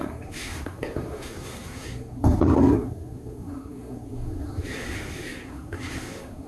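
A silicone spatula scraping thick cake batter out of a plastic mixing bowl into an aluminium cake pan, with soft scraping and handling noises. A quick cluster of knocks comes about two and a half seconds in and is the loudest sound.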